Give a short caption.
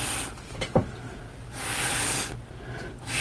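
Short puffs of breath blown through a plastic drinking straw to push wet alcohol ink across the paper.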